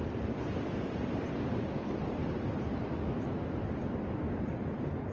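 Steady wash of ocean surf on a beach, with wind rumbling on the microphone.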